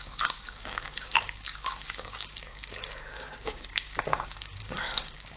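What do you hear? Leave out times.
Close-miked biting and chewing of frozen jelly, with many sharp icy crunches between softer chewing.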